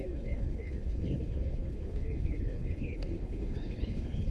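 Several birds chirping and singing in short, scattered phrases over a steady low rumble, the chirps coming more thickly near the end.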